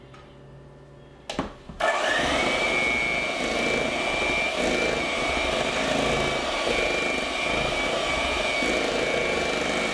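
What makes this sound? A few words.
hand mixer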